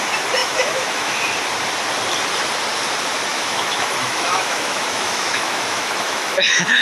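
River water flowing steadily, an even rushing sound.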